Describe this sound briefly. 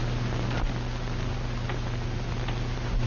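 Steady low hum and hiss of a worn 1930s optical film soundtrack, with a few faint clicks and crackles.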